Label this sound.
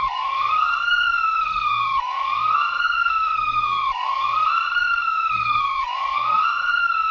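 siren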